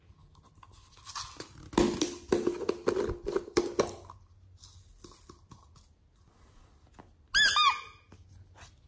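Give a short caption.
Glitter and sequins rattling as they are shaken from a small container onto slime in a glass tray, in scattered clicks and crackles.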